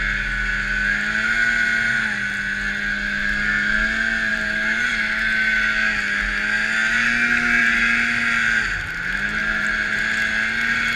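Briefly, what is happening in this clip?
Snowmobile engine running under throttle through deep powder snow, its pitch rising and falling as the throttle is worked.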